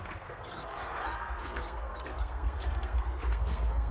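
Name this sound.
bird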